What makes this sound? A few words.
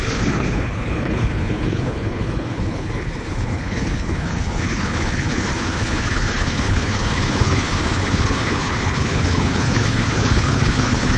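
motorcycle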